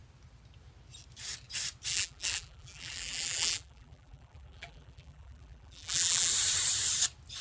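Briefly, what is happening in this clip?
Aerosol carb and choke cleaner spraying into the passages of a stripped two-stroke carburetor body to flush out old-fuel varnish.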